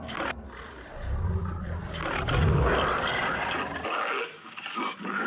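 Lions roaring in a fight, several loud roars one after another, with a deep rumble that stops abruptly about four seconds in.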